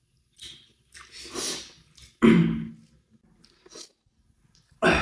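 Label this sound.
chewing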